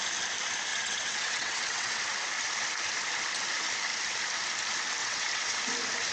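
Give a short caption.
Steady rush of flowing canal water, an even hiss that does not change.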